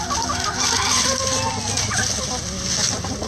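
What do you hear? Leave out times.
Several hens clucking, with short overlapping calls throughout, while they scratch through a pile of dry leaves. The leaves rustle and crackle under their feet.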